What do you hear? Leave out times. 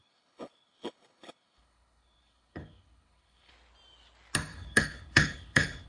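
Hammer striking a steel punch set on a rusted axe head clamped in a bench vise.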